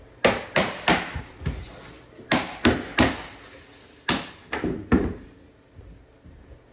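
Claw hammer striking a tapping block against the edge of a vinyl flooring plank, knocking it tight into the row. About ten sharp knocks come mostly in quick runs of three and stop about four and a half seconds in.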